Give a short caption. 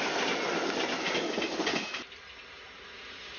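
ZSSK class 350 electric locomotive and its passenger coaches passing close by at speed, a loud steady rolling rumble with the clickety-clack of wheels over rail joints.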